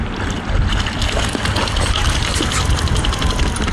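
Dog paddling and then wading out of shallow lake water: a run of quick, light splashes starting about half a second in, over wind rumbling on the microphone.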